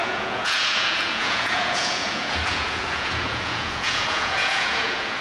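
Ice hockey skate blades scraping across the ice in several sudden hissing strokes, with a few dull thuds between them.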